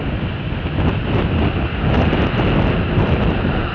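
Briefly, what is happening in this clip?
Wind gusting over an outdoor camera microphone: an uneven rush of noise with a low, fluctuating rumble.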